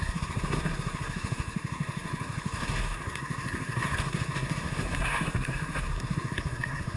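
Kart engine running under way, heard close from a camera mounted on the kart: a steady pulsing throb, with a few sharp clicks and rattles about three to five seconds in.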